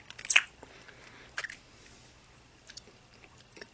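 Close-up wet mouth sounds of a man working a lollipop in his mouth: sharp smacking clicks, the loudest about half a second in and another at about a second and a half, then a few small ticks.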